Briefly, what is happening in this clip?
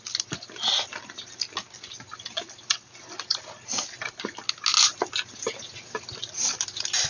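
Cooked shrimp being peeled by hand and chewed close to the microphone: a run of small crackling clicks from shell and chewing, with a few sharper, louder cracks scattered through.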